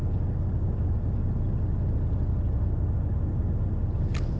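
Steady low rumble of a fishing boat's engine running, even throughout, with two sharp clicks near the end.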